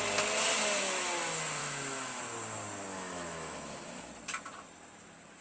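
Loyola PJ-437 juice extractor's motor running, then switched off about half a second in and winding down, its whine falling steadily in pitch and fading over several seconds. A couple of light clicks near the end.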